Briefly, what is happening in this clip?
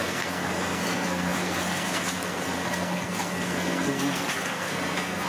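Steady rush of running water over a constant low hum, like a pump or motor running.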